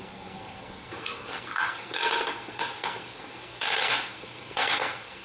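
Handling noises from a mule deer skull with its antlers: four or five sharp knocks and scrapes, each dying away within about half a second, as it is moved about and set on a cardboard box.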